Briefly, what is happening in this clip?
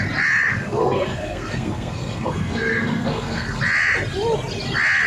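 Grey francolin (teetar) calling.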